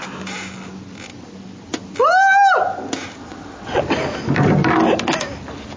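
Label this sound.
human voice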